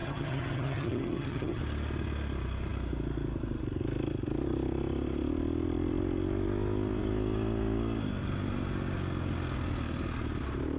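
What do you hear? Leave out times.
KTM 250 XC-F's single-cylinder four-stroke dirt-bike engine ridden around a motocross track, its pitch rising and falling again and again as the throttle is opened and shut.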